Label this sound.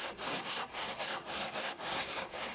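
handsaw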